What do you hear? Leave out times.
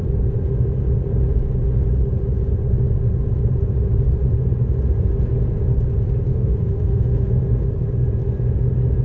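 Class 232 'Ludmilla' diesel locomotive under way, heard from inside the driver's cab: a steady deep engine drone and running rumble with a constant hum.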